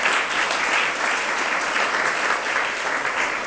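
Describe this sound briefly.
Audience applauding.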